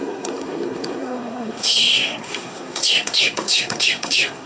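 A child's voice making dinosaur battle noises: a low wavering growl, then a loud hiss and a quick run of about six or seven sharp, breathy hissing bursts.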